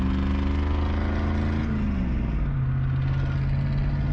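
Naturally aspirated 7.3-litre diesel V8 of a Ford F-250 pulling in gear. The engine note climbs slowly, drops sharply about two seconds in at a shift of the five-speed manual, then holds steady at a lower pitch, over road noise.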